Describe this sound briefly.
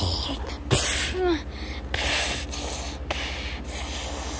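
Breathy, snorting noises made by mouth in short bursts with a brief squeak.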